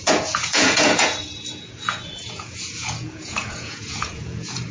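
Hand swishing fenugreek leaves through water in a plastic bowl to wash them: a few louder splashy swishes in the first second or so, then quieter stirring.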